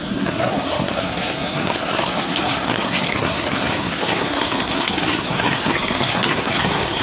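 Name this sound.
simmering stew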